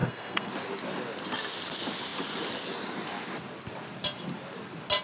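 Food sizzling in a hot pan: a hiss that starts suddenly and lasts about two seconds. A couple of small clinks follow, and near the end comes a sharp clank of a steel pan or utensil against a pot.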